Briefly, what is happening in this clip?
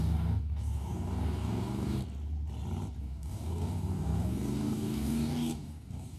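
Lifted pickup truck's engine revving hard as it churns through a mud pit, with a steady low engine drone throughout.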